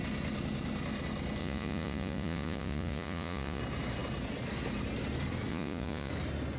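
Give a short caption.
A double-decker bus engine running and pulling away.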